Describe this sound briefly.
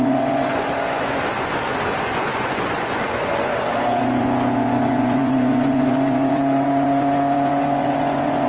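Toyota 2TG twin-cam four-cylinder in a 1973 Corolla Levin accelerating on the road, its note climbing steadily through a gear.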